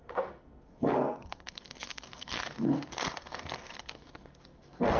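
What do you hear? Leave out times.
A dog barks loudly a few times.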